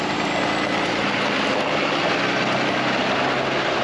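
Engine of a trolley bus running steadily as it comes up the road, with a low hum under a broad rushing noise.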